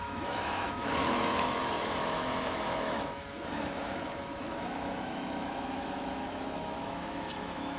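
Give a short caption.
Radio-controlled model boat's motor running with a steady whine.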